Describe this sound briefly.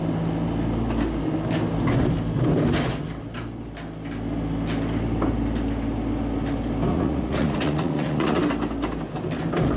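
Mini excavator's diesel engine running steadily under load as the machine climbs onto a truck bed on its tracks.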